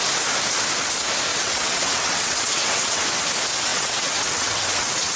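Heavy rain, a loud steady hiss that drowns out everything else.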